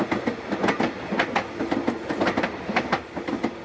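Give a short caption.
A long passenger train passing close at speed behind a Class 20E electric locomotive.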